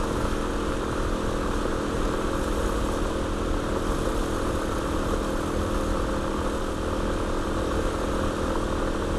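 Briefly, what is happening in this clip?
Yamaha XT250's single-cylinder four-stroke engine running at a steady cruising speed, mixed with wind and tyre noise on a gravel road.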